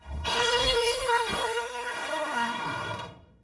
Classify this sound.
Sound effects > Human sounds and actions